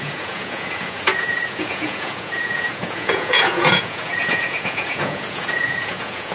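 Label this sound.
cooking pot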